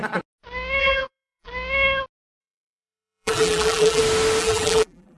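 A cat meows twice, two short even-pitched calls about a second apart. Then, about three and a half seconds in, comes about a second and a half of loud video-static hiss with a steady tone under it, cutting off suddenly.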